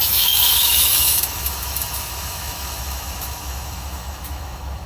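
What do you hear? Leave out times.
Outdoor hose bib turned on.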